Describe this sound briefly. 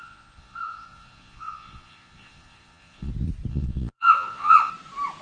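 Gibbons singing.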